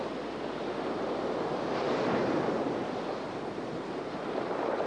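Rough sea surf with wind: waves breaking and a steady rushing noise that swells about two seconds in and again near the end.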